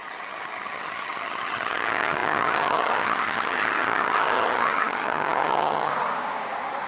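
Gust of wind rushing through a stand of bamboo, the leaves rustling; it swells from about half a second in, holds loud through the middle and eases a little near the end.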